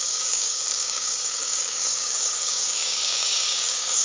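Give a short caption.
Chopped onion dropped into hot oil and tempering spices in an Instant Pot's stainless steel inner pot on sauté mode. A steady frying sizzle starts suddenly as the onion lands.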